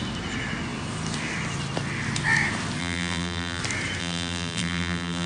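Short animal calls repeating about once a second, with a brief higher pitched call near the start, over a steady low hum.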